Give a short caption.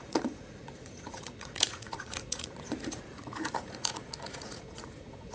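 Plastic parts of a Transformers Voyager-class Fallen action figure clicking and snapping as it is handled and transformed: irregular small clicks of joints, panels and pegs being moved into place.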